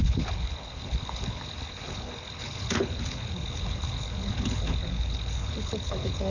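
Beehive frames being handled: a dull thump at the start and a single sharp knock about two and a half seconds in, over a steady high-pitched tone and a low background hum.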